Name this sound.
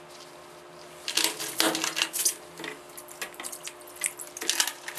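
pouring liquid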